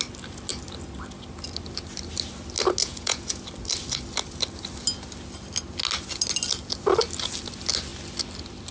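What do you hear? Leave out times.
A meerkat chewing dry food pellets: quick, irregular crunches and clicks, coming in flurries with short pauses between.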